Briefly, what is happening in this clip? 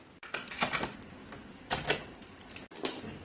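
A metal keyring with keys being handled on a wooden tabletop: quick runs of jangling clicks and clatter.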